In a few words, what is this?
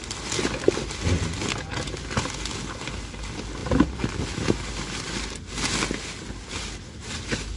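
plastic bag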